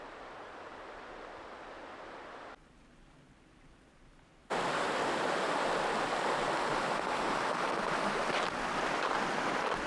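Rushing mountain river, a loud steady water noise that starts abruptly about four and a half seconds in after a quieter hiss, with a few short crunching steps near the end.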